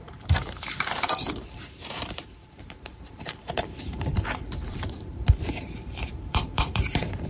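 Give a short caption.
Hands handling hard plastic toy pieces.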